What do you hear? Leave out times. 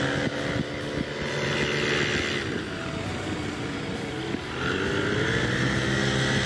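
A powered paraglider's (paramotor's) engine and propeller buzzing as it flies low overhead.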